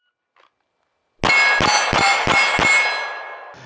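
Five rapid pistol shots about a third of a second apart, each with a metallic ring from hits on steel targets; the ringing fades out over about a second after the last shot.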